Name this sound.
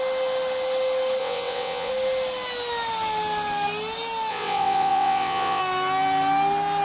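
router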